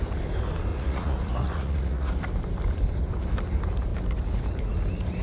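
Insects chirring in one steady high-pitched drone, over a constant low rumble, with faint scattered footsteps on grass and pavement.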